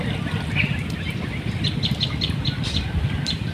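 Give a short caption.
Birds chirping over a low steady rumble.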